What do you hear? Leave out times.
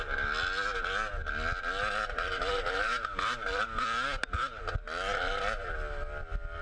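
Yamaha YZ250 two-stroke dirt bike engine running open-piped, with its silencer broken off, heard from the bike while riding. The revs rise and fall again and again, with frequent short knocks.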